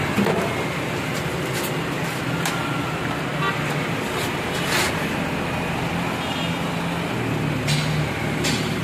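Whirlpool microwave oven's door latching shut with one sharp click, followed by a few fainter clicks as its control dials are turned. Steady street traffic noise runs underneath.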